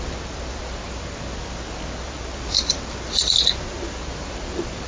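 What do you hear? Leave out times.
Computer keyboard keys tapped in quick runs of several strokes, entering numbers, with single clicks between the runs.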